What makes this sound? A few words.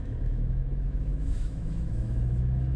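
car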